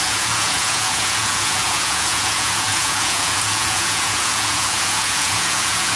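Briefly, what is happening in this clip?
Water spraying from a shower head into a whirlpool bathtub as it fills: a steady, even hiss of spray falling on the tub floor.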